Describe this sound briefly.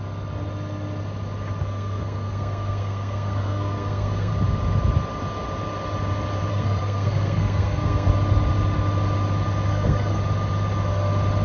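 Cat D6N LGP crawler dozer's diesel engine running hard with rattling and knocking from the machine.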